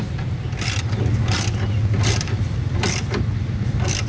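Hand socket ratchet tightening a tailgate hinge bolt: a short burst of pawl clicks on each back-swing, six strokes about 0.7 s apart, over a steady low hum.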